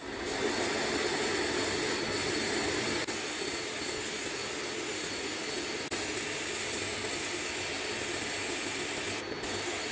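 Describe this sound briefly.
Sandblast gun in a benchtop blast cabinet blowing abrasive media onto the metal parts of an old oil lamp to strip rust and old finish. It makes a steady hiss of compressed air and grit that starts abruptly and holds even throughout.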